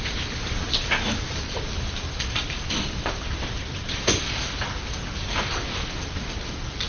Quiet sounds, Den Haag, Nederland - Quiet sounds in the library
Quiet sounds in the reading room of the Central Library in The Hague.
Binaural recording.